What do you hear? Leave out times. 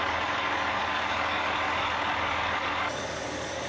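A vehicle engine idling steadily.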